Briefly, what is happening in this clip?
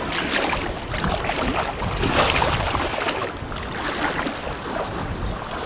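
Steady rush of flowing water.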